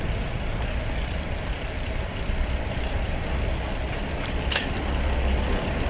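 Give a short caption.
Steady road-traffic rumble with hiss, heard from a moving bicycle, with heavy low rumble throughout.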